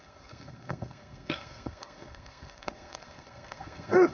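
Snow crunching and crackling as a large snowball is rolled and pushed through snow and feet tread around it, with a few sharp crunches. A dog barks once near the end.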